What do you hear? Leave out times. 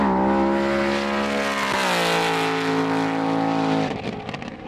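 V8 performance cars accelerating hard down a runway drag strip, the engine note climbing through each gear and dropping back at each shift.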